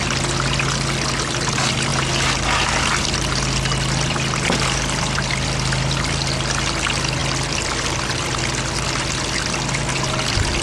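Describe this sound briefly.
Water running steadily down a hose-fed homemade gold sluice box, rushing and splashing over the riffles.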